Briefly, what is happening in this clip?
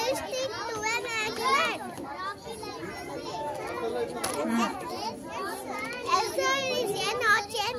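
Children talking throughout, several young voices overlapping in a busy chatter.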